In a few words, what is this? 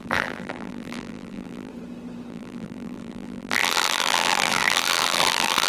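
electric drill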